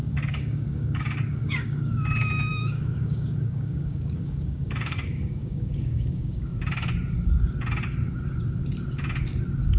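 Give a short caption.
Wild birds calling in the woods.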